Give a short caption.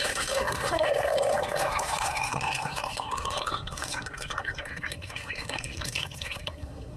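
Liquid poured in a stream into a clear plastic cup in the top of a plastic-bottle planter, splashing and gurgling as it fills.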